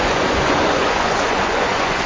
On the coast, sound of the waves
Zoom H6 +Rode NT4
連江縣, 福建省, Mainland - Taiwan Border, 14 October 2014, 13:54